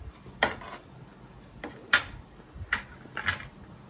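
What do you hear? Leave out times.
Sharp clicks and crackles of handling crispy fried chicken wings on a plate, with fork and fingers working the wings.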